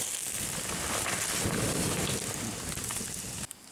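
Wood campfire crackling and hissing, with scattered sharp pops and a louder burst near the start; the sound drops off abruptly near the end.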